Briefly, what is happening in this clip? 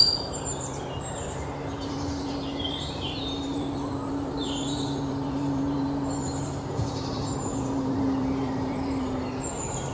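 Wild birds chirping and calling in the forest.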